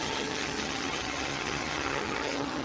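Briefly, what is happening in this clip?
Heavy diesel logging machinery running steadily at a log deck: a delimber and knuckleboom loader's engines and hydraulics, the engine tone shifting as they work. The sound changes abruptly several times.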